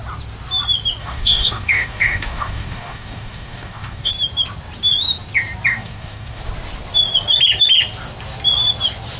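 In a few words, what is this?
birds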